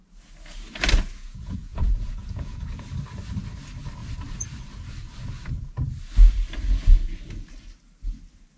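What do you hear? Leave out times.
Knocks, bumps and rustling of a person shifting about on hands and knees on a plywood loft floor.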